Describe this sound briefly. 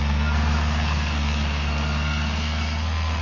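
Heavy diesel engine of earthmoving machinery running steadily.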